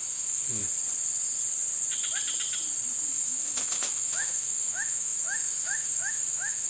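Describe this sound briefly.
Steady high-pitched insect chorus.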